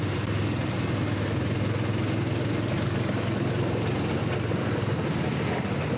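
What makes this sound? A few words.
go-kart engine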